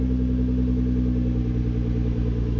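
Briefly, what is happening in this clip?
A Nissan GT-R R35's twin-turbo V6 idling steadily through a GTC Titan 4-inch exhaust with non-resonated mid pipe and downpipes, a deep even drone heard from behind the car.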